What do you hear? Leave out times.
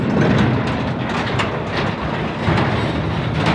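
Garage door pushed up by hand.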